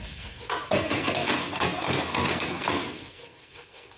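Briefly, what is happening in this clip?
Metal spatula scraping and clattering against a wok as bean sprouts and minced chicken are tossed and stir-fried, with light sizzling.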